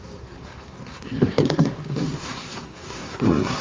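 Short wordless vocal sounds from a man, like hums or grunts, over light handling noise. Near the end, a plastic bag rustles as he digs through it.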